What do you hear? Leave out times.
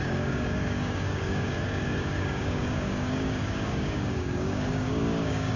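ATV engine running under load through mud, its pitch rising and falling again and again as the throttle is worked.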